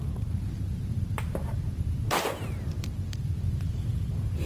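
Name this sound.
handgun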